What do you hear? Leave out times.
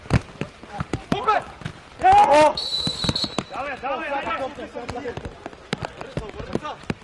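Mini-football match sounds: a ball being kicked again and again on artificial turf, with players shouting to each other.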